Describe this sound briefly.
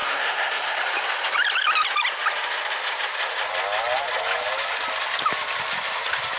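Eating sounds.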